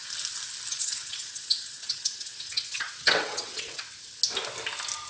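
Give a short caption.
Akrakro, a ripe-plantain fritter batter, deep-frying in a pan of hot oil with a steady sizzle, as fresh dough is dropped in.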